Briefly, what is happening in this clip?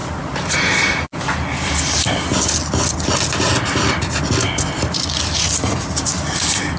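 Paper and cardstock being handled and slid on a craft mat: light rustling and soft taps.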